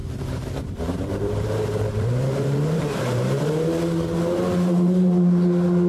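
Evinrude MFE 55 two-stroke jet-drive outboard pushing an inflatable boat at speed: its pitch climbs over the first few seconds as it revs up, then holds steady at high revs near the end.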